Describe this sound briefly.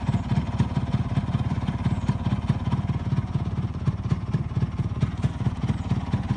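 Yamaha RX135's two-stroke single-cylinder engine running at a steady idle.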